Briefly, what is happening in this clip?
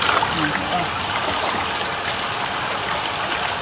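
Water from a hose running steadily over a wet puppy and splashing into a metal basin of water.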